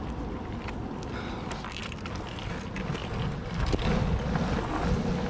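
Longboard wheels rolling over a paved park path: a steady rumble with scattered small ticks from bumps and joints, mixed with wind on the microphone. The rumble grows louder about three and a half seconds in.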